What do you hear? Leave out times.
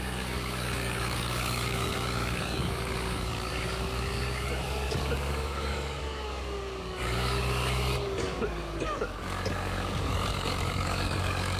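Swaraj 855 FE tractor's three-cylinder diesel engine running hard under heavy load, hauling an overloaded trolley.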